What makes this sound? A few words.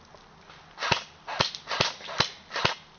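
airsoft gun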